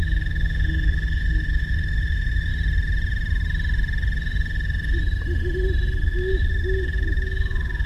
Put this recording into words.
great horned owls and screech owls are featured calling as I circle my tracks in a field, pre-dawn.